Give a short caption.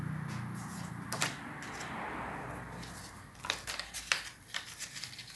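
Stiff black paper rustling and crinkling as folded paper bird airplanes are handled, with short crisp taps and clicks.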